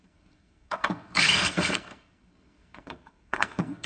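Cordless power driver with a quarter-inch socket bit running in two short bursts, about a second in and again near the end, backing the screws out of a refrigerator's sheet-metal rear access panel, with a few light clicks between the bursts.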